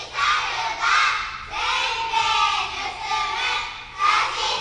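A large group of young schoolchildren reciting a text aloud in unison, in short rhythmic phrases of about a second each with brief pauses between them.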